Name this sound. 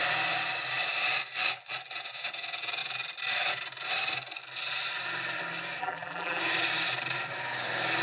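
wood lathe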